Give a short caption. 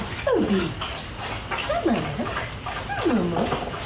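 Labrador whining.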